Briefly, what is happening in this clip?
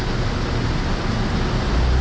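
Car driving, with steady engine and tyre noise heard from inside the cabin.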